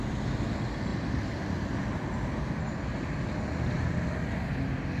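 Steady street traffic rumble, with a double-decker bus's engine running as it drives past.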